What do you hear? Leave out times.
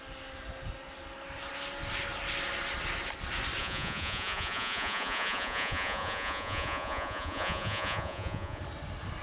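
The model jet turbine of a King Cat RC jet whines as it flies overhead, its pitch rising and falling several times.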